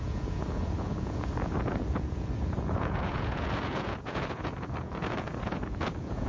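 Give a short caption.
Loud wind buffeting the microphone aboard a moving motorboat, over the wash of water along the hull.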